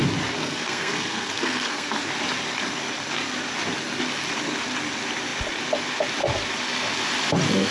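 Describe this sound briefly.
A pan of cowpea leaves and tomatoes sizzling steadily in oil while it is stirred. Light clicks of the spoon on the pan come now and then.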